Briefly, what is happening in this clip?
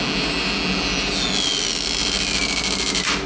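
Stretch-release adhesive strip being pulled out from under an iPhone XR battery.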